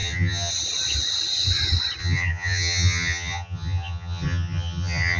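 Outdoor rural evening ambience: scattered bird calls over a steady high-pitched drone that drops out a little past halfway, with irregular low buffeting on the microphone.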